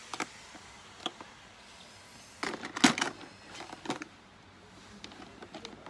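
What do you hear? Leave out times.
Plastic makeup cases and compacts clicking and knocking as hands pick them up and set them down in a plastic storage box, in irregular taps with a few louder knocks.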